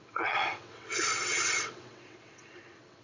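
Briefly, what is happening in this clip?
A man breathing hard through his mouth.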